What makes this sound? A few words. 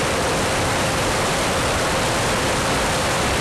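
wind noise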